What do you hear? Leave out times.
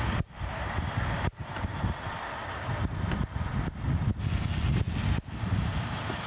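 Heavy construction machinery running on a building site: a steady engine rumble with ground-working noise, breaking off briefly several times at cuts.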